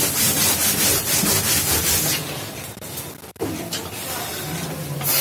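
Blackboard eraser rubbed back and forth across a chalkboard in quick repeated strokes, wiping it clean; the rubbing dies away about two and a half seconds in.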